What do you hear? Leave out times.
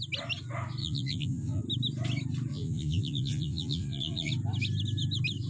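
Domestic chicks peeping in quick, continuous high chirps while they peck rice from a hand, with a hen clucking now and then. A steady low hum and a faint high steady tone run underneath.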